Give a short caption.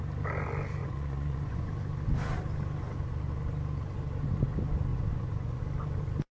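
Steady low hum of an idling boat motor.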